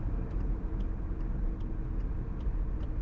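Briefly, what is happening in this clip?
A car on the move: steady road and engine noise, with a deep low rumble throughout.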